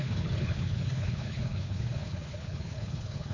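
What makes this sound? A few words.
engine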